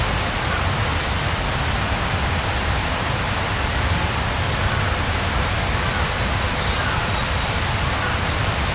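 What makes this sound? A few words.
insect chorus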